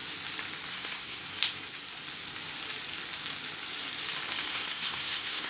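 Boiled potatoes and sliced red onion frying in oil in a pan: a steady sizzle with a few faint crackles.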